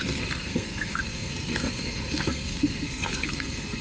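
Freshly caught dace flapping and slapping in a wet plastic bucket, giving irregular wet clicks and small splashes.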